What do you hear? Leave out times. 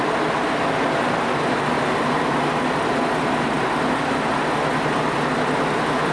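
Diesel engine of a stationary JR Kyushu KiHa 140 railcar idling steadily, heard close beside the car body.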